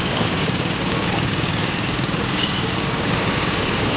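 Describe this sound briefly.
Steady road traffic noise with vehicle engines running, and people talking in the background.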